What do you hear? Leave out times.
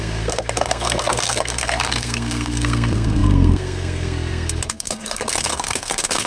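Car's tyre rolling over plastic cups and crushing them, in several bursts of cracking and crunching plastic.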